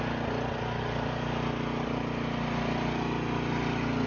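Engine running steadily at speed to power the hydraulic hoist and cable winch of a roll-off dumpster trailer, ready to pull a dumpster up onto the trailer.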